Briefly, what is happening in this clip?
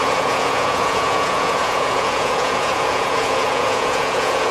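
Kubota 75-horsepower tractor driving on the road, its engine and drivetrain heard from inside the cab.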